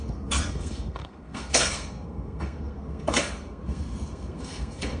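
A few light knocks and scrapes as a dog paws at plastic food containers on a kitchen counter, the sharpest about one and a half seconds in.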